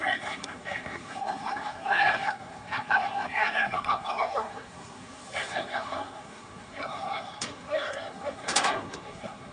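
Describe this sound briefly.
High-pitched voices shouting and calling out in short bursts across a soccer field during play.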